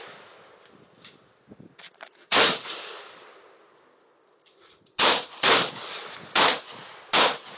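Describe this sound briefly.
Handgun shots at an outdoor range, about eleven sharp reports, each with a short echoing tail.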